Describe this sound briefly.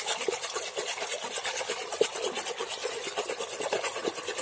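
A wooden churning stick is spun rapidly back and forth in a clay pot of curd thinned with water, making a fast, continuous swishing and rubbing.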